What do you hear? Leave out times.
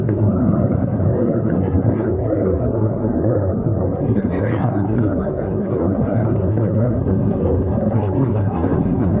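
Gravity luge carts rolling down a wet asphalt track: a steady, loud rumble of the wheels, mixed with wind buffeting the microphone.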